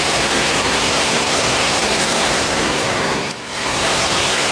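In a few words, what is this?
waterfall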